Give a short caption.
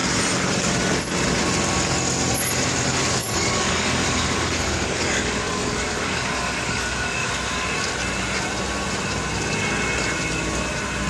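A motor vehicle running nearby.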